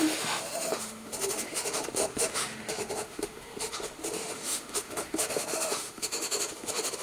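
A pencil scratching across paper in many short, quick strokes as words are handwritten.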